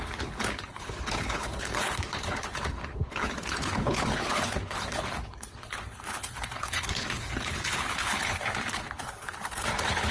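Clear plastic vacuum-sealer bag crinkling and rustling as it is handled and skipjack are put inside, irregular, with many small sharp crackles, easing off near the end.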